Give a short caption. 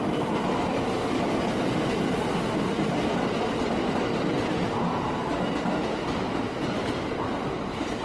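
A long electric express train running past on the tracks.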